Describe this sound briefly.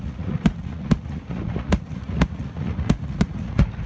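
Aerial firework shells bursting in a professional display.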